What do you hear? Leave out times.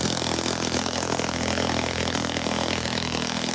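Motorboat engine revving hard as the boat speeds along the canal, loud and steady.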